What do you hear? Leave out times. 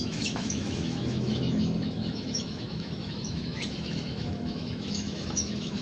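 Fischer's lovebirds chirping.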